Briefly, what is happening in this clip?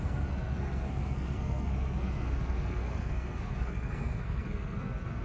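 Steady road noise inside a moving car: a low rumble of engine and tyres with a hiss of wind.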